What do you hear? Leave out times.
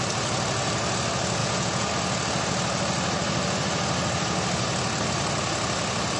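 Tractor engine driving a wheat thresher through its shaft, both running steadily.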